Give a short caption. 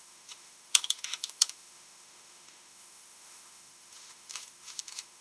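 Light metallic clicks and taps from a homemade piston-pin press: a nut spun by hand down a threaded stud against a washer and cup, drawing the pin into a motorcycle piston. The clicks come in small scattered clusters.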